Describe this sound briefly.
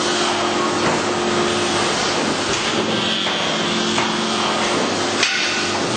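Automatic stretch-film vacuum packing machine running: a loud, steady mechanical noise with a hum and a few sharp knocks.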